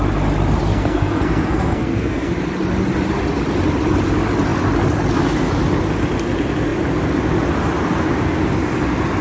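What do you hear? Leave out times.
Street traffic.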